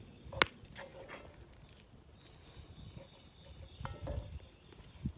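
A spoon knocking and scraping against a cast iron Dutch oven while stirring ground beef, in irregular clinks and thuds with one sharp clink about half a second in.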